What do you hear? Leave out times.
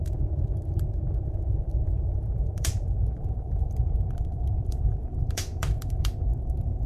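Wood fire crackling in a wood stove, with irregular sharp pops and snaps, over a steady low rumble of blizzard wind.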